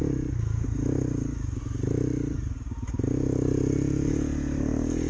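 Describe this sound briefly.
Honda CRF250 Rally's single-cylinder engine running as the bike is ridden, first with a rougher, noisier sound on a dirt track.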